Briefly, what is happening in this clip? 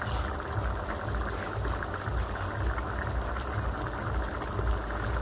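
Bolognese sauce simmering in a frying pan on a gas hob: a steady soft bubbling and spluttering over a low constant rumble, the sauce reducing.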